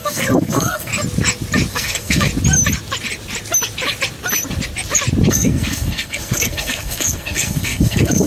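Bernese mountain dog puppies yipping and whimpering as they scamper through grass, with a quick patter of rustling steps.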